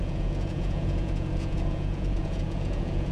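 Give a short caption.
John Deere 8320 tractor's six-cylinder diesel engine running steadily under load while pulling a disc harrow, heard from inside the cab, with light rattles throughout.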